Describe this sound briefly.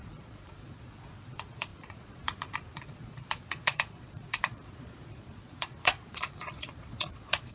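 Small jewelry screwdriver working at a stuck screw in a plastic toy's casing: scattered, irregular sharp clicks as the tip slips in the deformed, stripped screw head.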